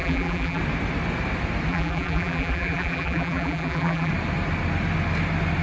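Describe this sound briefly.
Blanchard 72HD-120 rotary surface grinder running under power, with a steady low mechanical rumble and hum.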